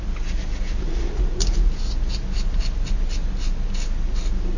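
Soft, scratchy ticks at about four a second as fingers roll the knurled worm screw of a small titanium pocket adjustable wrench to move its jaw, with one sharper click about one and a half seconds in.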